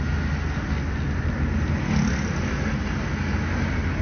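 Steady low rumble of a car's engine and tyres heard from inside the cabin while driving slowly, with a brief hiss about two seconds in.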